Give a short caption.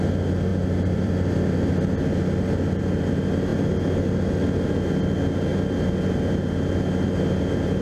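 Skyranger Classic microlight's engine and propeller droning steadily in flight, heard from inside the cockpit.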